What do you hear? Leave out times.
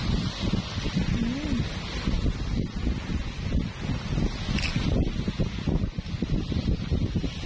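Wind buffeting the microphone in an uneven low rumble, over the steady hiss of small waves washing onto a sandy shore.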